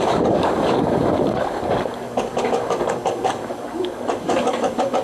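Footsteps and rustling of gear as a player on foot moves through a plywood maze, turning into a string of sharp clicks and taps about two seconds in.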